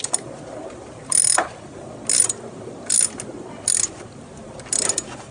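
Socket ratchet wrench clicking in five short bursts, about one a second, as the nut on a car battery terminal clamp is tightened to reconnect the battery.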